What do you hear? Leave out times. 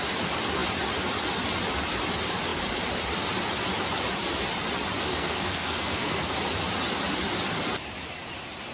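Steady rushing of a mountain river's rapids over rocks.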